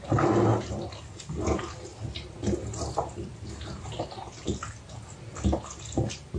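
Wooden spoon stirring a soft, wet minced-meat filling with béchamel and egg in a stainless steel bowl: quiet, irregular squelches and scrapes.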